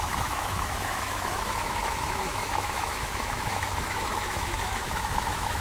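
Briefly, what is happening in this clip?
Steady rush of running water over a low rumble.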